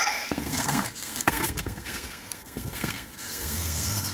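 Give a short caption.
Cardboard box and plastic wrap scraping and rustling as a boxed skylight is slid about and handled, with a few sharp knocks.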